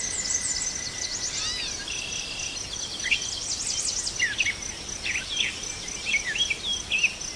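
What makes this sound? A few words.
birds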